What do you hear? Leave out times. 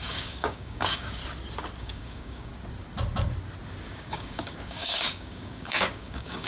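Light scraping, rustling and clicking of a steel tape measure and pencil worked along a stack of quarter-sawn wooden clapboards to mark a board for cutting.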